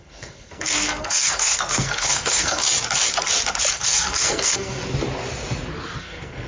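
Trigger spray bottle of all-purpose cleaner pumped rapidly, about three to four hissing squirts a second for some four seconds, onto a smooth desk top. A microfibre cloth then wipes the wet surface, faint.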